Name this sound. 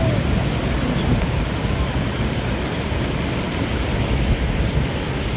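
floodwater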